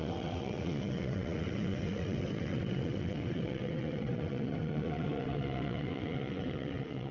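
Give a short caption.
Dutch NS Sprinter electric multiple-unit train passing close by.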